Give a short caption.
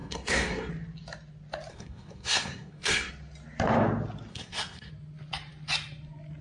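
Scattered sharp metallic clicks and knocks as a rusty Tokarev TT-33 pistol is taken apart by hand with a screwdriver, its steel parts tapping against each other and the wooden table.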